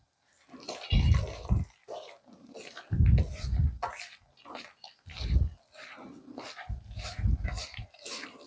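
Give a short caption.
A hand squishing and kneading thick, wet batter of rice flour, sour cream, eggs and melted butter in a stainless steel bowl.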